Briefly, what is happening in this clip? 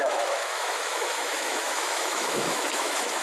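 Steady, even rushing noise of riding an electric-assist bicycle along a paved path: wind on the camera and tyre noise, with a couple of faint clicks.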